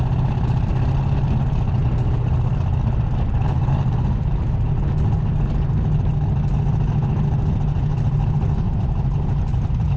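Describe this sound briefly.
Turbocharged drag car's engine running steadily as the car rolls along after a pass: a loud, even, deep drone with no hard revving.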